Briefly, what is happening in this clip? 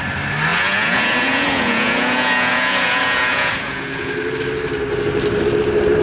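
Snowmobile engine revving up as it pulls away, rising in pitch.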